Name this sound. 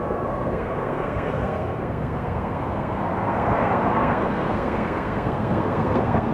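aircraft engine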